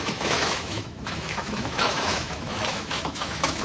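Plastic bubble wrap crinkling and rustling as it is unwrapped and pulled off a box, with a short lull about a second in.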